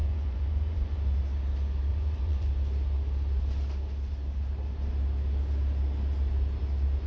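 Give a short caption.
Daimler-engined Wright StreetLite single-deck bus running at steady motorway speed: a loud, even low engine drone with road and tyre noise, heard from inside the passenger saloon.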